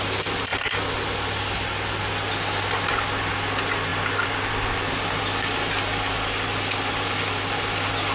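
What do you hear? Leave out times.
Hand tools and small printer parts being handled on a workbench.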